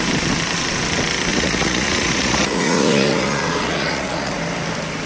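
Street traffic heard from a moving vehicle: steady engine and road noise with a constant low hum. About two and a half seconds in, a passing engine's drone rises over it briefly and falls slightly in pitch.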